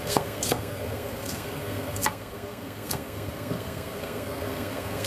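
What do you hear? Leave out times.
Kitchen knife chopping thin slices on a plastic cutting board: clusters of quick, sharp taps with pauses between them, over a steady background hum.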